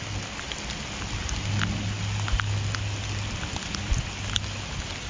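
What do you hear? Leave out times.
Heavy rain falling on open water and wet rocks: a steady hiss, with drops striking close to the microphone as scattered sharp taps. A steady low hum runs underneath.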